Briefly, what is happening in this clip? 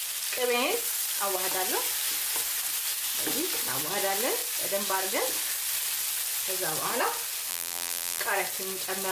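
Lamb, mushrooms and tomatoes sizzling steadily in a non-stick frying pan as the tomatoes cook down, stirred with a wooden spatula that scrapes and squeaks against the pan again and again.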